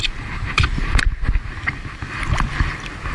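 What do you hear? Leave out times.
Shallow seawater sloshing and splashing close to the microphone as a person wades through it, with a few sharp splashes.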